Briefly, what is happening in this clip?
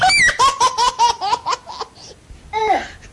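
A baby laughing in bursts, mixed with very high, squeaky voice-like repeats from plush pig toys that record and play back what they hear.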